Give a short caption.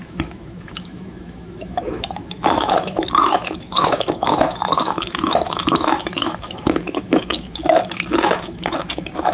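Close-miked chewing of slices of raw abalone, with crisp, crunchy bites. It comes in two spells.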